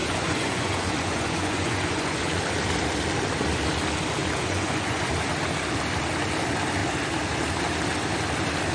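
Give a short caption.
Steady rush of water pouring and churning into a concrete fish pond, an unbroken noisy wash with a low rumble underneath.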